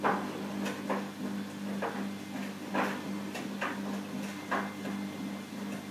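A steady low electrical hum with irregular light clicks, about one or two a second.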